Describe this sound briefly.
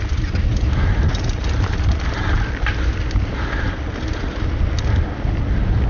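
Wind rumbling on the camera microphone of a mountain bike riding fast down a dirt trail, with the tyres rolling over the dirt and a few sharp clicks and rattles from the bike.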